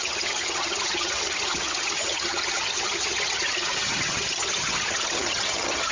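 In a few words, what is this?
creek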